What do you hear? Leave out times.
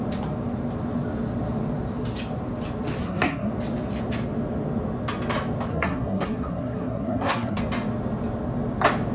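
Mortar and glass block work: a trowel scraping mortar over glass blocks, and blocks being handled and set into the frame with scattered clicks and knocks.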